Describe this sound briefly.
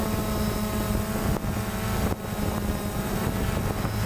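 DJI Phantom quadcopter's propellers buzzing steadily as it hovers and slowly descends, heard close up from a camera mounted on the drone itself, the pitch wavering slightly.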